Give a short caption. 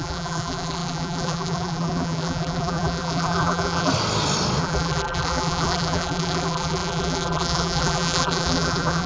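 Diesel locomotives of a Union Pacific freight train led by UP 7925 running with a steady low hum that grows louder as the train approaches.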